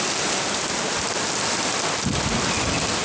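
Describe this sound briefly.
Steady rain falling.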